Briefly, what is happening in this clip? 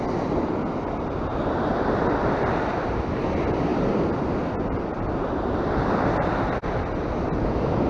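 Surf breaking on a sandy shore.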